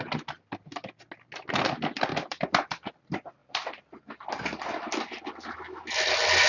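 Kittens scrambling and pawing right at the microphone: a run of quick scratches, clicks and rustles, then a loud rough scrape lasting about a second near the end.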